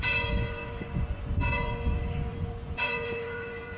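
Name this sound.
church bell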